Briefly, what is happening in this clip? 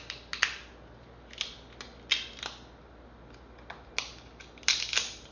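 Cooked Dungeness crab shell being cracked and broken apart by hand: irregular sharp cracks and snaps.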